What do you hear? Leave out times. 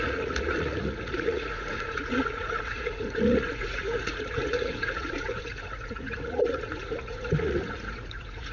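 Water heard from below the surface by a submerged camera: muffled, irregular sloshing and bubbling from swimmers moving overhead.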